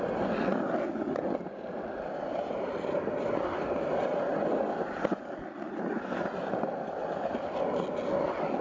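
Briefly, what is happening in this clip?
Skateboard wheels rolling over a concrete skatepark surface.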